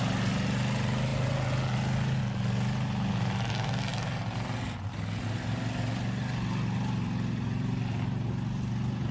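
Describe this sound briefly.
Engines of heavy six-wheel-drive off-road trucks running hard as they churn through mud, a loud low drone whose pitch rises and falls with the throttle.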